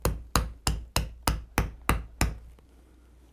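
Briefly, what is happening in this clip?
A plumper, a hammer-like hollowing tool, striking rapidly and steadily into the bowl of a wooden spoon to hollow it and dig out a dark flaw in the wood. The strikes come in runs.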